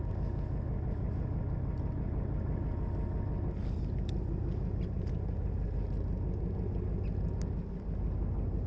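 Fishing boat's engine running steadily under way, a constant low rumble with wind and water noise. A few faint clicks come through near the middle and near the end.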